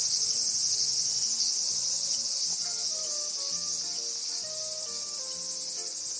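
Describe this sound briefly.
Cicada chorus.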